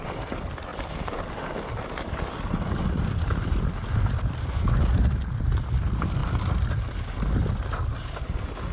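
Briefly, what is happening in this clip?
Mountain bike being ridden on a dirt trail: wind buffeting the microphone and tyre rumble, with scattered sharp clicks and rattles from the bike.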